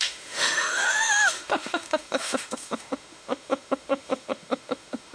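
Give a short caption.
A woman making wordless vocal noises close to the microphone: a wavering high cry.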